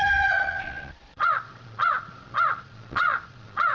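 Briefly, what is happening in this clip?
A rooster crowing one long call.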